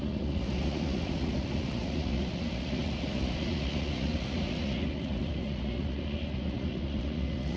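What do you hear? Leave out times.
Shinkansen bullet train running at speed, heard from inside the passenger cabin: a steady low rumble and rush of running noise.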